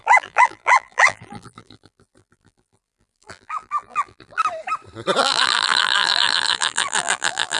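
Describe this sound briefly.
Animal cries.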